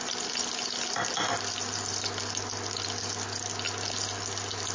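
Whole spices (cumin, black peppercorns, black cardamom) and dried red chillies sizzling and crackling in hot oil in an aluminium pressure cooker. A couple of sharp clicks come about a second in, and a low steady hum starts just after.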